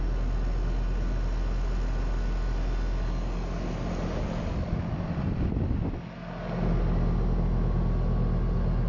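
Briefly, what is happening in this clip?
A 2019 OxBox 14 SEER 3-ton straight-cool central air conditioner running: its scroll compressor hums steadily under the whoosh of the condenser fan.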